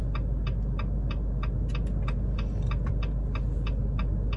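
A car's turn-signal flasher ticking at an even pace, about three clicks a second, over a low steady hum inside the cabin.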